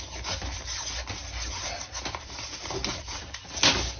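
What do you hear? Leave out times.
Black insulation tape being pulled off its roll and wrapped around air-conditioner pipe insulation: a steady crackling rub with scattered sharp clicks and snaps.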